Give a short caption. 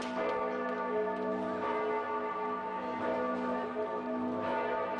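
Bells of Giotto's Campanile, the bell tower of Florence Cathedral, ringing together. Many overlapping tones hang in the air.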